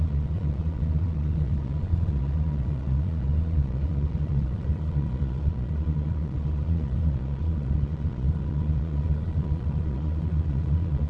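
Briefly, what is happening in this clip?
Cabin noise of the Shanghai Transrapid maglev train travelling at about 300 km/h: a steady low rumble with a faint steady high tone.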